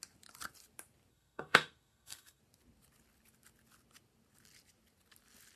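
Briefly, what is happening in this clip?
Slime being squeezed and pulled out of plastic moulds and cases, giving bursts of wet crackling and squelching, with scattered small plastic clicks.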